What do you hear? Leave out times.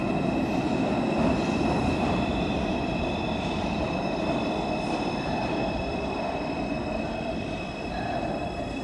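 R142 subway train rolling along the platform.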